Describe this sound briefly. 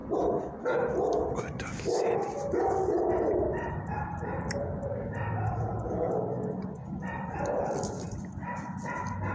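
Dogs barking in repeated short bursts that come in clusters, on and off throughout.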